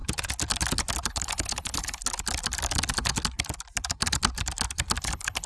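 Rapid, continuous clatter of sharp clicks, many per second, with a low steady hum beneath.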